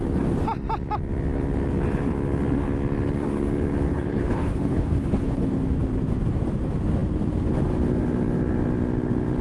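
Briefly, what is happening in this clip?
Bajaj Pulsar NS200 single-cylinder engine running at road speed, heard from the handlebars with wind rushing over the microphone.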